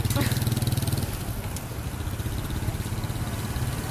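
A motorbike engine running close by, loudest for about the first second and then fading into general street traffic.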